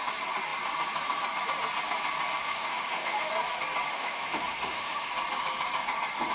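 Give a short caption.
Large sawmill band saw running steadily, its blade cutting lengthwise through a timber log being fed across the table, a continuous whirring hiss with a steady whine.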